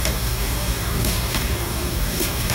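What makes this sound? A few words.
push button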